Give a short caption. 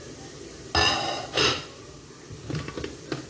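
Metal cookware clanking.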